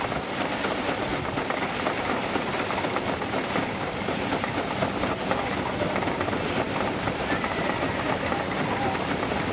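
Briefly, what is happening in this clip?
Small horse-treadmill-powered grain separator running as sheaves are fed through it: a steady, dense mechanical clatter and rattle.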